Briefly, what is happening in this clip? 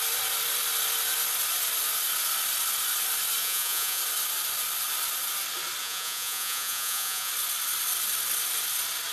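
Sawmill band saw running, its blade ripping lengthwise through a thick board fed past it on the carriage.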